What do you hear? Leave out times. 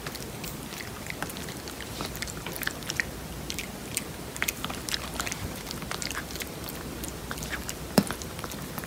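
A toy poodle puppy mouths and gnaws a hard dental dog chew: faint, scattered little clicks and crunches.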